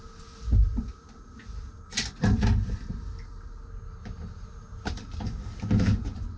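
Clicks and knocks of a plastic pull-out sink sprayer head being lifted and handled: a low thump about half a second in, a cluster of sharp clicks near three seconds, and two more groups of clicks around five and six seconds.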